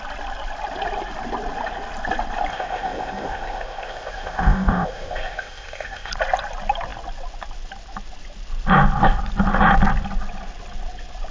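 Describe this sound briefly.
Muffled underwater sound from a submerged camera: water moving, with scattered clicks and low knocks from handling.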